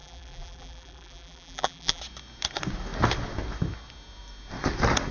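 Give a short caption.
Bull Terrier moving about on a duvet close to the camera.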